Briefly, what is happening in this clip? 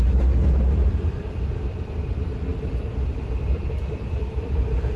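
MTR Kwun Tong Line C-train heard from inside a passenger car as it pulls out of a station.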